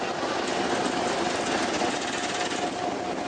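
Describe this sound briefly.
Steady drone of a ferry under way: the ship's engines running, with a constant hum and a rushing noise over the rumble.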